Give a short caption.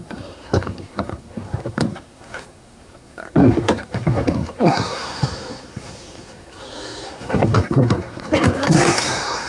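Handling knocks and clunks as a small Honda four-stroke outboard motor is worked off a dinghy's transom and lifted aboard: scattered light knocks and clicks.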